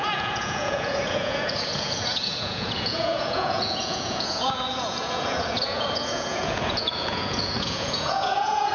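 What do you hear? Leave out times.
Basketball bouncing on a hardwood gym floor during play, with players' voices calling and talking throughout, echoing in the hall.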